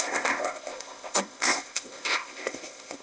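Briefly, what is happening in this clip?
Latex modelling balloons being twisted and rubbed together by hand as a small balloon tail is fixed on with a limo twist: irregular squeaks, rubs and clicks.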